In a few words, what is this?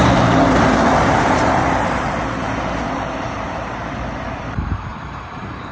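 truck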